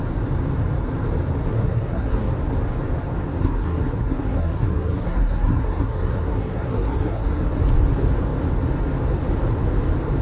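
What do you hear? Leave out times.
A car driving at a steady pace: a low, even hum of the engine and rumble of the tyres on the road.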